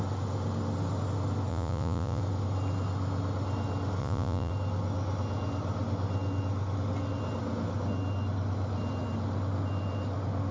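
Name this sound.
diesel locomotive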